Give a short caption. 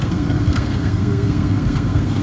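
Steady running noise of an AirTrain Newark Von Roll Mk III monorail car moving along its guideway, heard from inside the car: a continuous low rumble with a steady hum.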